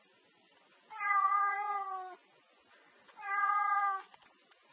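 A domestic cat meowing: two drawn-out meows a little over two seconds apart, the first longer and falling slightly in pitch, with a third meow beginning right at the end.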